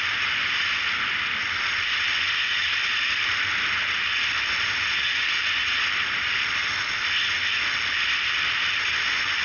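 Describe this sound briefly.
Skis hissing over snow with wind rushing on the microphone.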